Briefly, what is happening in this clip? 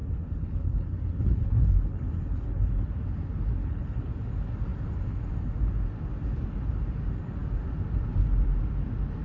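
Car driving along a road: steady low rumble of tyre, road and engine noise.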